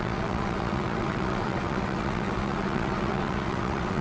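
Steady engine drone of a river passenger motor ship, an even hum with a low buzz under it. Two faint pops from the distant fireworks come through, one about half a second in and one near the end.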